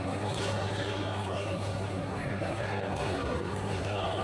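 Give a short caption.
Table tennis balls clicking off paddles and tables as irregular single sharp ticks, over a steady low hum and the chatter of a busy hall.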